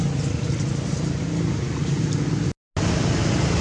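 Steady low engine hum with outdoor background noise. The sound cuts out completely for a split second a little before three seconds in, then resumes unchanged.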